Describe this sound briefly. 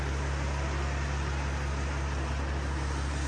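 Semi truck's diesel engine idling with a steady low hum.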